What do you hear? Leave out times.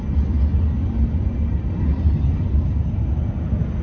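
Railjet passenger coaches rolling past: a steady rumble of wheels on rail that slowly grows louder.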